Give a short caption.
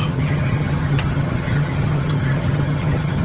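Steady low drone of a semi truck's engine and road noise, heard from inside the cab while cruising at highway speed.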